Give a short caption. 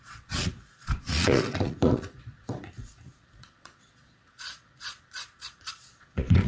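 A wavy-edged Victorinox tomato knife cutting through a raw apple on a plastic cutting board: short crunching scrapes, with knocks of the blade and handling on the board.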